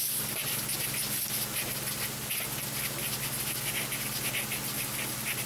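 Felt-tip marker writing on a paper pad: a run of short, faint scratching strokes as words are lettered. A faint steady low hum lies underneath.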